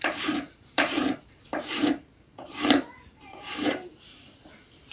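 Kitchen knife slicing through a raw potato onto a wooden chopping board: five short cutting strokes, about one a second.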